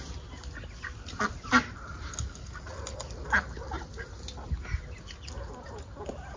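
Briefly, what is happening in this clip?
Domestic fowl calling on and off, with scattered clicks and taps of a spoon and fork on plates.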